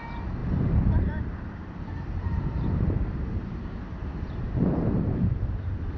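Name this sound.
wind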